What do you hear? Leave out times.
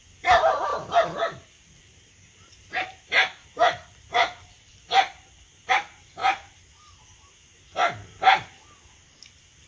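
Puppy barking: many short, sharp barks spread irregularly.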